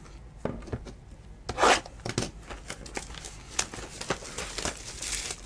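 Trading-card pack wrapper being handled and torn open: crinkling and rustling with scattered clicks, the loudest rustle about two seconds in and a longer tearing hiss a little after five seconds.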